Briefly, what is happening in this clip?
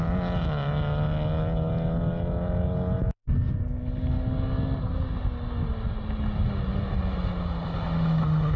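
Honda Civic rally car's engine revving hard under full throttle.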